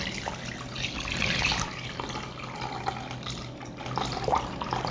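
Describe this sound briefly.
Marinade pouring from a glass mixing bowl onto raw beef short ribs in a container, splashing and trickling unevenly.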